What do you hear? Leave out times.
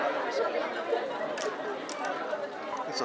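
Several people talking at once, a babble of overlapping voices.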